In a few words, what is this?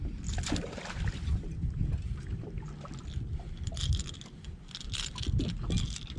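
fish splashing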